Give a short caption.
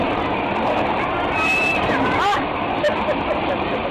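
Loud, steady din of a bumper-car rink while the cars are running.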